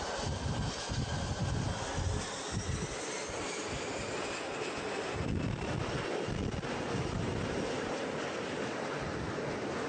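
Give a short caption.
Jet aircraft engines running with a whine that climbs slowly and steadily in pitch over a loud rushing noise.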